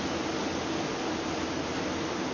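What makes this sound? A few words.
rushing noise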